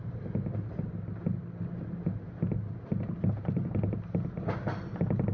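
Subway train running on its rails, heard from inside the front car: a steady low rumble with frequent rattles and clicks. About four and a half seconds in there is a short high-pitched squeal as the train enters the station.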